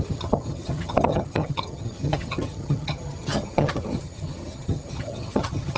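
Wooden rolling pin working yeast doughnut dough out thin on a floured wooden board: irregular wooden knocks and dull thumps, a few each second, as the pin is rolled, lifted and set down again.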